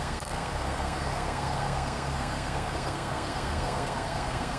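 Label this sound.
cricket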